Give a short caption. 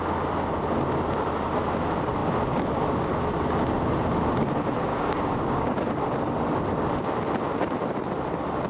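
Audi TT at speed, heard from inside the cabin: a steady loud rush of engine, tyre and wind noise.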